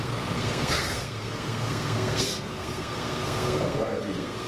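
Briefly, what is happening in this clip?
A man's indistinct voice, with a couple of brief hissy sounds, over steady background noise.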